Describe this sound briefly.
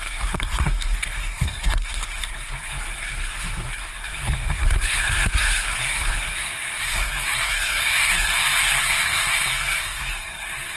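Helmet-mounted camera's microphone on a downhill mountain bike run: wind buffeting the mic in a heavy low rumble that comes and goes, with the bike knocking and rattling over bumps and the tyres hissing over dirt and dry leaves.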